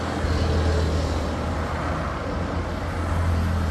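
Steady low hum under a broad hiss of a motor vehicle running at a constant idle-like speed.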